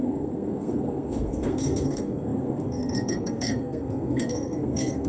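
A spatula scraping and clinking against a stainless steel pan as raw chicken pieces are stirred into the masala, a quick run of scrapes from about one and a half seconds in until near the end. A steady low hum runs underneath.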